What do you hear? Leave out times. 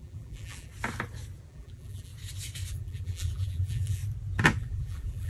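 Hands handling embroidery threads and their spools: soft rustling.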